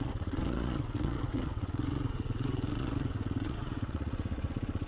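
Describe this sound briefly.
KTM dirt bike engine running at low, uneven revs on a trail ride, its pitch wavering up and down as the throttle opens and closes.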